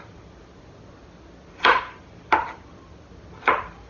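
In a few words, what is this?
knife chopping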